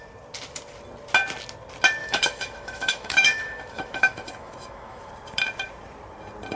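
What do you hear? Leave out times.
Irregular metallic clinks and jingles, each leaving a short ringing tone.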